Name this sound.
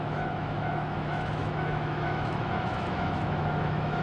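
level crossing bell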